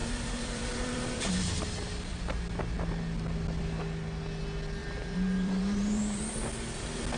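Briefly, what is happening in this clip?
Ford Falcon XR6 Turbo's turbocharged 4.0-litre inline-six, built to about 400 kW at the wheels, accelerating hard on boost through the gears, heard from inside the cabin. The engine note rises in pitch on each pull and drops back at the gear changes, with a rising turbo whistle and sharp hisses between pulls.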